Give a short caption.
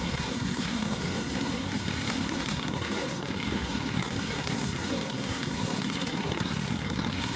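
Petrol engine of a miniature railway petrol-mechanical shunter running steadily as the locomotive travels along the track, heard from on board.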